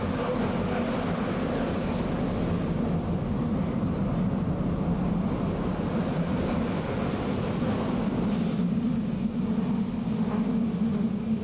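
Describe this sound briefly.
Tram running along its track, heard from inside the car: a steady, loud low rumble of wheels on rails.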